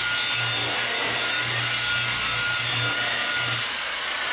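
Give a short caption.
Electric rotary polisher running steadily with a foam buffing pad pressed against a car door's painted panel, a steady motor whine over the rubbing of the pad on the paint.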